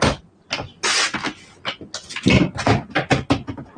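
Paper trimmer at work as paper is lined up and cut: a short scraping swish about a second in, then a run of small clicks and taps from the trimmer and the handled paper.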